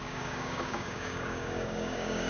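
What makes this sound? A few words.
motor vehicle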